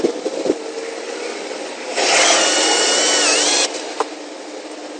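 Cordless drill with a step bit running in one short burst about two seconds in, its high whine dipping in pitch as it drills a hole in a PVC pipe. A few light clicks come before it and one after.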